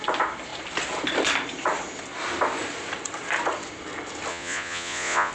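Hand-milking a desi cow: short jets of milk squirting into a metal pail, an irregular rhythm of about two squirts a second.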